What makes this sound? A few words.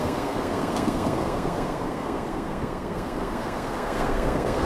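waves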